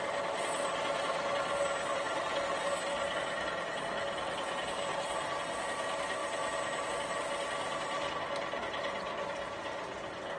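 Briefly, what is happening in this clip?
CNC gear hobbing machine running, its hob cutting a gear under flowing cutting oil: a steady mechanical hum with several held tones and a faint high whine.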